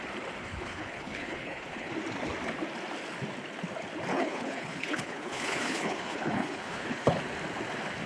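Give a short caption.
Rushing water of a river rapid, a steady hiss of fast current over rocks.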